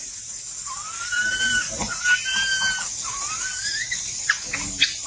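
Infant macaque whimpering: a run of thin, whistling cries that rise and waver, each under a second long. These are the distress calls of a baby being weaned from its mother's milk. A few short clicks follow near the end, over a steady high hiss.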